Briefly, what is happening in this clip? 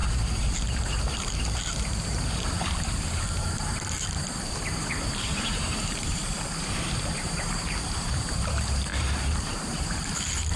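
Low rumble of wind buffeting the microphone over steady outdoor ambience, with a few faint short sounds.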